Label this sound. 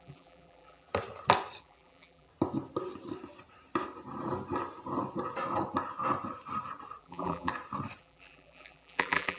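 sewing machine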